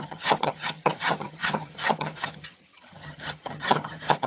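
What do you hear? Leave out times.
Wooden hand plane shaving a wooden mallet handle.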